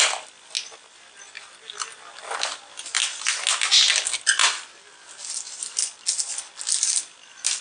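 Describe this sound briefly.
A small tool scraping hardened epoxy out of laptop screw heads: irregular short scratchy scrapes with a few sharp clicks.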